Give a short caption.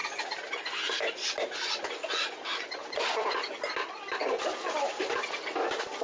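A large chopping knife cutting a rohu fish into steaks on a wooden chopping block: irregular knocks and chops as the blade goes through the fish into the wood.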